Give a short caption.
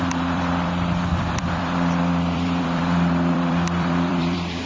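Light single-engine propeller aeroplane flying low overhead.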